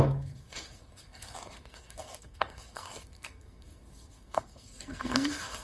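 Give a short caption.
Paper being torn by hand.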